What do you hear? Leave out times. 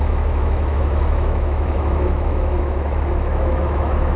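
Heavy diesel dump truck engine running with a steady deep hum while the truck tips a load of rock and soil from its raised bed.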